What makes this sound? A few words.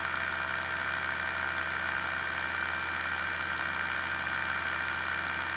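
aircraft engine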